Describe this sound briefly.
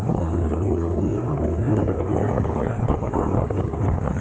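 BMW R nineT Scrambler's boxer-twin engine running steadily while riding, with wind rushing over the microphone.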